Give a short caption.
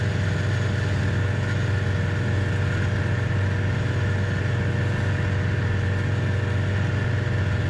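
Snowmobile engine running at a steady speed: a constant low drone whose pitch and loudness do not change.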